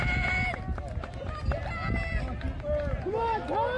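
Spectators shouting encouragement to passing runners: one long held call at the start, then shorter shouted calls from several voices.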